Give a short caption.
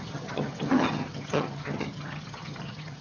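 Hot oil sizzling steadily in a deep fryer as battered tempura cooks.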